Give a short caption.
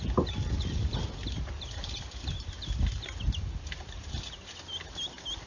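Chicks and ducklings peeping: rapid strings of short, high peeps.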